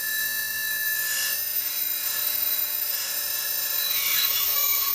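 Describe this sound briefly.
Dremel rotary tool with a small grinding stone bit sharpening the steel teeth of a bandsaw blade: a high, steady whine.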